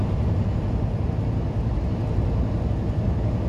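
Steady low rumble inside a semi truck's cab while driving at highway speed: engine drone and road noise, even and unbroken.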